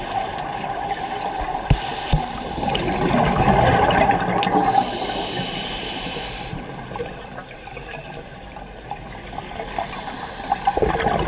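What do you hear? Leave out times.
Scuba regulator exhalations heard underwater.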